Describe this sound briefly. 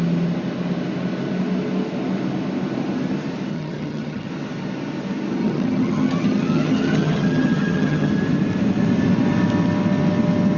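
The Boeing 737-800's CFM56-7B jet engines heard from inside the cabin, spooling up to takeoff thrust.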